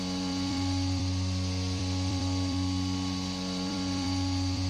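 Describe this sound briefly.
DIY epoxy-granite CNC vertical mill spindle and end mill cutting a metal plate under flood coolant.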